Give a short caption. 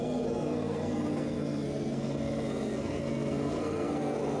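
Electric motors and gear drives of RC rock crawler trucks whining as they crawl over rock. The pitch dips and climbs back several times as the throttle is eased and reapplied.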